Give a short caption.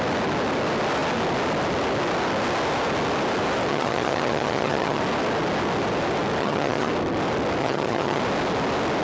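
Loud, steady rush of wind and road noise from a car driving at freeway speed.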